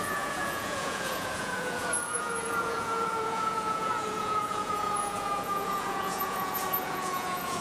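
Fire engine siren sounding one long tone that slides slowly downward in pitch, over the steady noise of busy city street traffic.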